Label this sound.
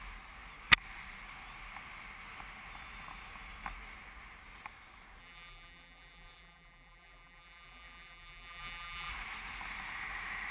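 wind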